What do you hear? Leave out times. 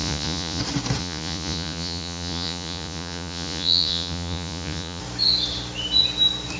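Ural owl chicks in a nest box calling with short, high, wheezy notes scattered throughout: the chick call known as 'supigoro', said to imitate the parents' 'goro-suke-hoho' hoot. A single sharp knock late on, over a steady low hum.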